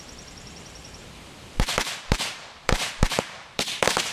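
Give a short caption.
Small ground firework lit with a lighter wand: a faint fuse hiss.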